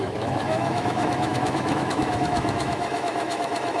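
Janome FD206 sewing machine running steadily at speed, its needle stitching a blind hem stitch in rapid even strokes, stopping near the end.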